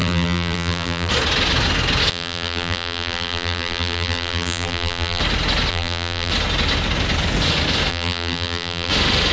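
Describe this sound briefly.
Truck engine running as the truck drives over a rough dirt track, heard from on top of the cab.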